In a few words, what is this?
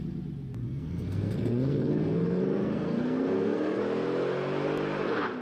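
car engine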